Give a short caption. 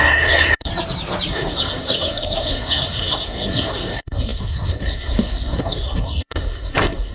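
Stone pestle pounding in a stone mortar, a quick run of knocks.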